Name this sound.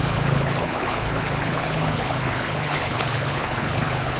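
insects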